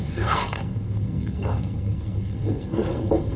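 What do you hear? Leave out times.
Wooden spoon stirring and folding a thick, creamy seafood sauce in a nonstick skillet: soft, irregular wet squelches and light scrapes. A steady low hum sits underneath.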